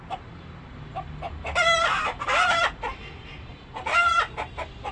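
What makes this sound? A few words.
chicken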